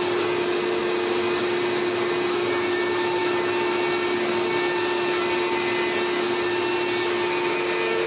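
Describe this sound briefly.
CNC router running steadily while milling a carbon fiber sheet: the DeWalt router spindle's steady whine over the rushing air of the dust-collection vacuum.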